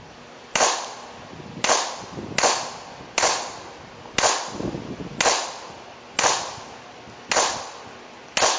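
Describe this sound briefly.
Suppressed semi-automatic AR-15 rifle firing .223 rounds in steady succession.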